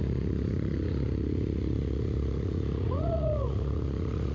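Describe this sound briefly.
Mahindra Mojo 300 single-cylinder motorcycle cruising at road speed: a steady engine drone with wind rushing over the camera microphone.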